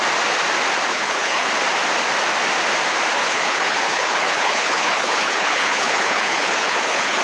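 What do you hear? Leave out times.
Heavy rain falling on a greenhouse roof of 6-metre-wide, 80-micron UV plastic film, a steady, even hiss with no breaks.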